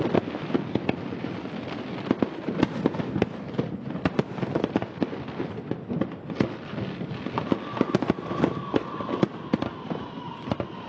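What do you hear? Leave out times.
Aerial fireworks bursting in quick succession: a continuous barrage of sharp bangs and crackling over a steady rumble.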